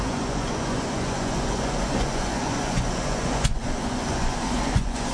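Steady hum inside a diesel multiple-unit train carriage standing at a platform, its engine idling under the air-conditioning noise, with a couple of brief knocks about three and a half and four and a half seconds in.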